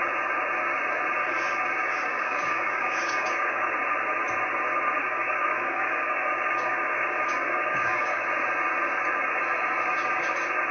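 Icom IC-9700 receiving the 2 m USB downlink of a linear satellite transponder with no station talking: a steady hiss of band noise through a narrow single-sideband filter, with a few faint steady tones in it.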